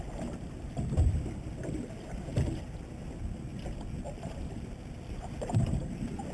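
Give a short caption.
Water slapping and sloshing against a small boat's hull in irregular low knocks.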